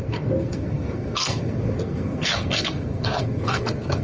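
A tool scoring the bevelled edges of soft, workable clay slabs: a handful of short, faint scratching strokes from about a second in.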